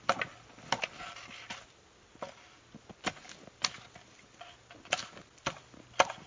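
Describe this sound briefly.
Limbing a felled dead spruce by hand.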